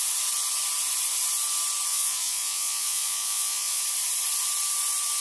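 Handheld corded electric disinfectant fogger running steadily: a motor whine held at one pitch over the rush of air, spraying a fine mist of disinfectant solution.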